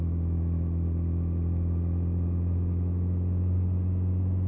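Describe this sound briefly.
Yamaha FZ1's inline-four engine under way.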